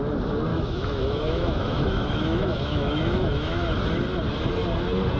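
Carbureted two-stroke jet ski engine running at speed, its pitch rising and falling over and over as the craft rides over the chop. Rushing water spray and wind noise run underneath.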